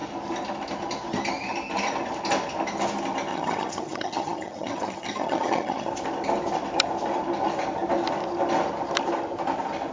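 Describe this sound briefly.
A steady mechanical hum with many short, irregular clicks and ticks over it.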